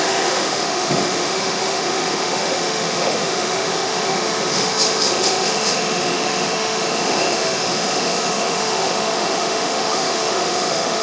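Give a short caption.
CNC machining centre running, its table traversing on the axis drive with a steady machine hum and whine.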